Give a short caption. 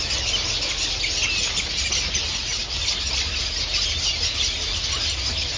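Many birds chirping at once.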